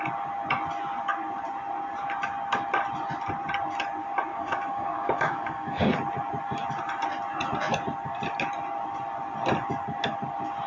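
Bare mechanical clock movement, out of its case and mounted on a test stand, ticking faintly, with small clicks as it is handled and a louder knock about six seconds in.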